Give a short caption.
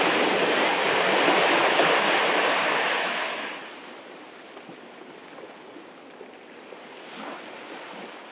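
Ocean waves washing onto the beach.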